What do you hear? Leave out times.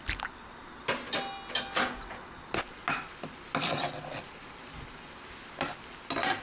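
A knife chopping pickled dongchimi radish on a wooden cutting board.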